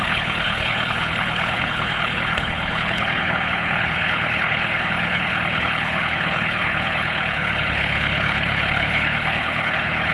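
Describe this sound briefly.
Farm tractor's diesel engine idling steadily, briefly a little louder late on.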